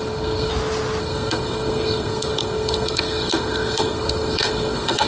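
Irregular small sharp clicks and ticks of a small screwdriver and fingers working the wire terminal screws on a white plastic Ring spotlight camera housing, starting about one and a half seconds in, with a faint steady hum underneath.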